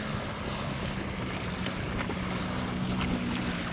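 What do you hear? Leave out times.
Outboard motor running over choppy sea.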